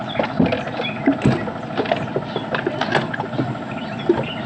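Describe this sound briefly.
Scattered knocks and clunks of a wooden slatted seat and footsteps in a small boat as it is handled, with faint bird chirps behind.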